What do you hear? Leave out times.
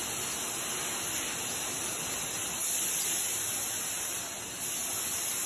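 Steady rushing machine noise from a running Homag BMG 311 5-axis CNC router.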